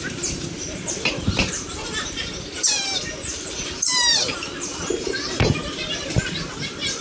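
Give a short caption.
Brahminy kite calling.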